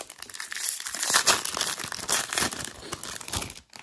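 Foil wrapper of a trading-card pack crinkling and tearing as it is ripped open by hand, the crackling loudest in the middle and dying away near the end.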